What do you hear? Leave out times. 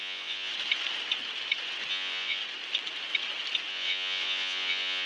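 Steady hiss of heavy rain on a car's roof and windscreen, heard from inside the cabin, with the car's indicator ticking evenly throughout.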